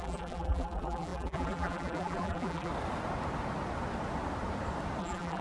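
Steady outdoor background noise: a low rumble and hiss with a faint steady hum, a few faint short high chirps, and a brief dropout about a second in.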